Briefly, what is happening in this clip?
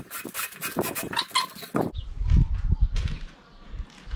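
A coloured rock scraped across a concrete slab to draw lines.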